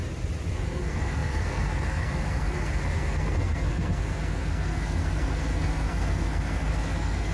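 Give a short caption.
Scania truck's diesel engine running at road speed, a steady low drone with road noise. The engine note changes.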